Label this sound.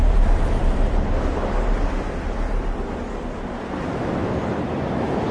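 wind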